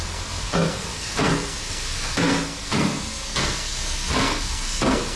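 Cleaning strokes: about seven short swishing scrapes, one every half second to a second, over a low steady hum.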